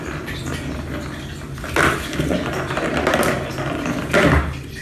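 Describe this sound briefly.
Small plastic ball rolling and rattling around the plastic track of a cat toy as kittens bat at it, with a handful of sharp knocks.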